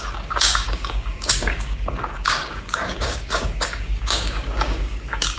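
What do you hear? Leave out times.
Close-up eating sounds: biting meat off a curry-coated chicken leg and chewing it, with many sharp wet clicks and smacks.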